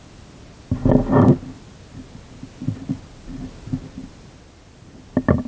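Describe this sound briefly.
Handling noise from a small stainless-steel multi-tool's pliers being worked on an arrow and its broadhead.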